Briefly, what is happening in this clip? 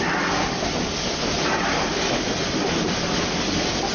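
Cab noise of a 1922 Baldwin 2-8-2 steam locomotive rolling slowly: a steady rumble and clatter of the running gear.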